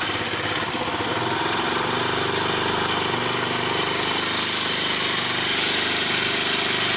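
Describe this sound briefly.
50cc GY6 (139QMB) single-cylinder four-stroke scooter engine just started and running with its CVT case open, the variator and belt spinning exposed.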